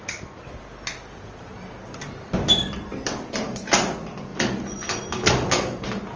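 A padlock and metal door hasp being handled: a run of sharp metallic clicks, knocks and rattles, more frequent in the second half.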